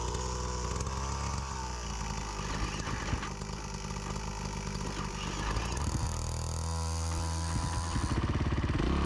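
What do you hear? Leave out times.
Off-road motorcycle engine running and revving up and down, its pitch rising and falling repeatedly, with steadier stretches between.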